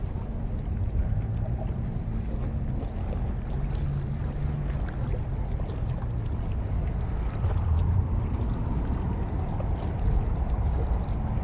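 Steady low outdoor rumble with a faint low hum running through it, after a short burst of louder, rumbling noise on the microphone at the very start.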